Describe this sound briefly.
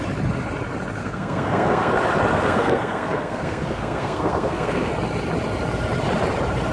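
Steady road and wind noise from a moving vehicle on a highway, with wind buffeting the microphone.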